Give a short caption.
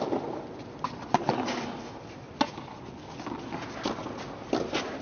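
Tennis play on a clay court: irregular sharp knocks of the ball on rackets and the court, with footsteps on the clay and voices at times.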